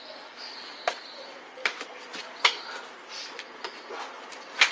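Scuffle between two men on rough ground: four sharp impact sounds of blows and feet landing, the loudest near the end, over a steady background hiss.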